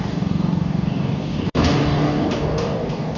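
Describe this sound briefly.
A motor vehicle's engine running steadily with a low hum, under outdoor roadside noise.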